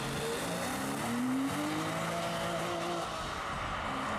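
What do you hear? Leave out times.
Sports cars accelerating away one after another, their engines revving up and dropping in pitch as they change gear.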